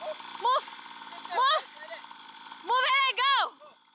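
Small petrol engine of a child's mini dirt bike running steadily at low throttle, with loud shouted calls over it; the engine sound drops away just before the end.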